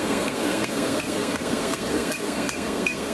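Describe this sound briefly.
Hand hammer forging a red-hot steel billet on an anvil.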